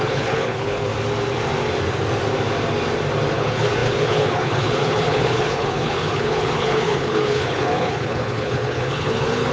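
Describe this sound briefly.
A field of crate-engine dirt late model race cars running laps on a dirt oval, their V8 engines a steady, continuous drone whose pitch wavers as the cars rise and fall in speed.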